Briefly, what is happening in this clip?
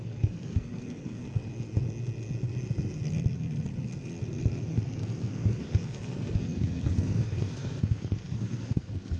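An electric model train runs along the track, heard from a wagon riding on the train: a fast, uneven clatter of wheels over the rails and rail joints with a steady thin motor whine.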